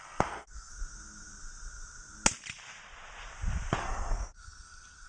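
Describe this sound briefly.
Suppressed rifle shots from a bolt-action 22-243 fitted with a Delta P Brevis 6.5 suppressor.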